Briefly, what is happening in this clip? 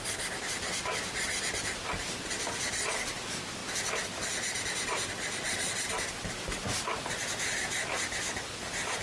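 Tombow Mono 100 B-grade graphite pencil writing cursive on paper: a faint, continuous scratching that swells and fades with each stroke, with small ticks where the point touches down and lifts.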